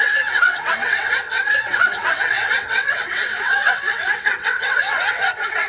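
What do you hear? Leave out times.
People laughing: a continuous run of overlapping chuckles and snickers.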